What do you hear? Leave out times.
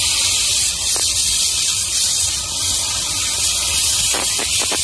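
Steam cleaner wand spraying steam against a caravan's side wall: a steady, continuous hiss.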